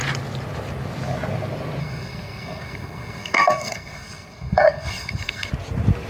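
Two sharp metallic clinks a little over a second apart, each with a short ring, from a cat-food tin can being knocked and handled, over a low steady hum.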